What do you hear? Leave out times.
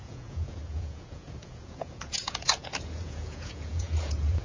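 Cosmetic bottles and dropper caps being handled: an uneven series of short clicks and clinks as caps are unscrewed, pulled out and set down.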